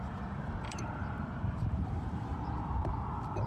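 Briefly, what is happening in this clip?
Scattered light clicks and knocks of rubber and braided fuel hoses and plastic fittings being handled in a car's engine bay.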